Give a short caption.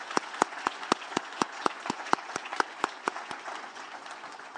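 Audience applause.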